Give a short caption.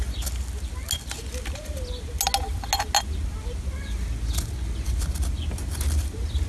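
Metal spoon scraping dry, salt-crusted soil, with a few sharp clicks.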